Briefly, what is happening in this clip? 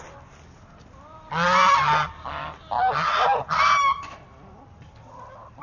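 Domestic geese honking: several birds calling over one another in bursts, with short lulls between.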